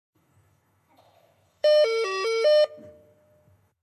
Door Bell
chime, ring, ringing